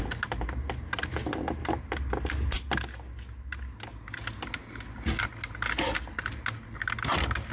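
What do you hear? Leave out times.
Irregular small plastic clicks and rattles as the steering-column stalk and switch assembly and a plastic wiring connector are handled.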